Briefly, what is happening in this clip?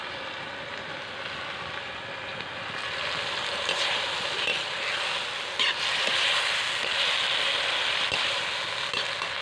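Fish, potato and tomato frying in a metal wok, a steady sizzle, stirred with sharp scrapes and taps of the utensil against the pan.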